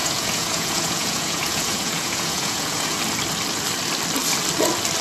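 Radish and spinach cooking in a pot, a steady sizzling and bubbling of the cooking liquid.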